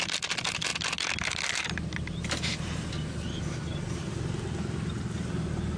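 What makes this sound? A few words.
food handling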